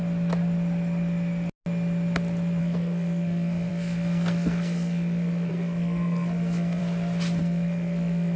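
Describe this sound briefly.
A steady low hum with fainter steady higher tones above it, and a few faint clicks.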